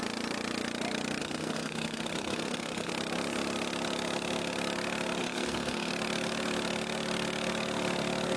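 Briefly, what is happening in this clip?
Arctic Cat 250 quad's engine running steadily under way, pulling two snowboarders on tow ropes, its pitch wavering a little as the throttle shifts, with a steady hiss over it.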